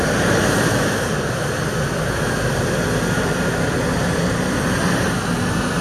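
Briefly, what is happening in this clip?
A tractor's 6.6-litre six-cylinder diesel engine, the JCB Fastrac 4220's, running steadily.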